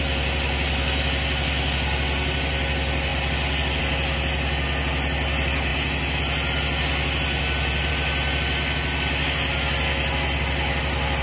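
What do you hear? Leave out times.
Crane truck's engine running steadily, driving the hydraulic boom as it lowers a concrete septic tank.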